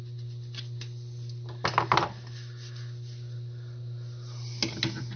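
Small metal parts of a vintage Great Lakes Holiday 98 spincast reel clinking and rattling as they are handled and fitted together, in two short clusters about one and a half seconds in and near the end, over a steady low hum.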